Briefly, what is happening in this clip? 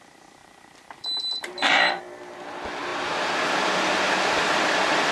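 GE 8100 BTU window air conditioner.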